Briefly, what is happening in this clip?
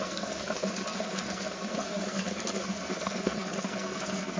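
Steady heavy rain from a thunderstorm, pattering densely on hard surfaces, with a steady low tone running underneath.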